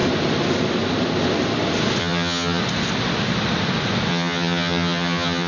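Steady, loud rushing noise of factory machinery and ventilation, with a few faint crackles about two to three seconds in.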